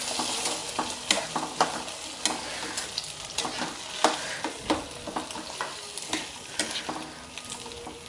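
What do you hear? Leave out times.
A spatula stirring and scraping thick mashed brinjal curry around a frying pan, with irregular scrapes and light taps against the pan over a soft frying sizzle.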